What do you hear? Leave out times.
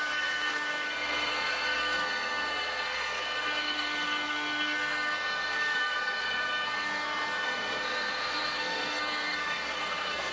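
Tractor-drawn cabbage harvester running in the field.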